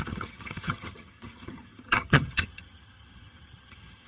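Rustling and scuffing as a person squeezes in through a low doorway, then a wooden plank door of a log hut banging shut: three sharp knocks a little after two seconds in, the middle one loudest.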